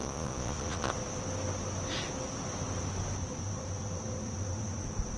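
Insects droning steadily on one high pitch, with a couple of faint clicks about one and two seconds in.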